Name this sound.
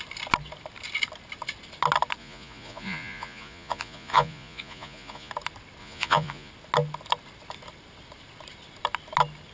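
rifle shot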